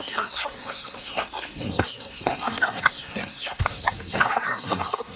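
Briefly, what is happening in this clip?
A crowd of chickens, mostly roosters, clucking and calling without a break while packed in woven baskets and being handled.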